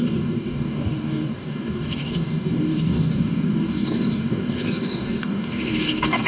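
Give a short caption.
Barn owls in a nest box calling.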